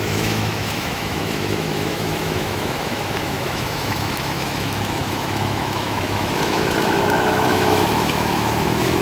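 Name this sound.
engine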